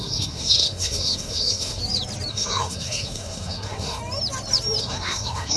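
Young bird chicks peeping: a steady run of short, high-pitched peeps, several a second.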